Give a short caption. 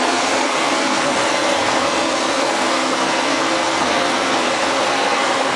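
Loud, steady machinery din of a tanker's engine room, a dense hiss with a thin high whistle.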